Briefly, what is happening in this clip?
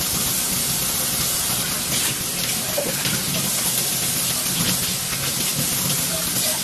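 Kitchen faucet running steadily into a sink while dishes are washed, with a few light clinks of cookware and dishes.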